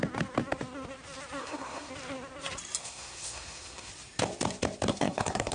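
A buzzing insect with a wavering drone, between two fast runs of sharp clicks or taps. The clicks are the loudest part, about a second's worth at the start and a second and a half near the end.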